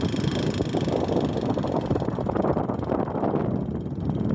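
Motorcycle engine running steadily while the bike is ridden along a road.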